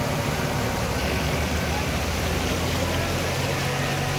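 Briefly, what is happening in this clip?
Mini hatchback driving through deep floodwater over the rush of the flowing water and its bow wave.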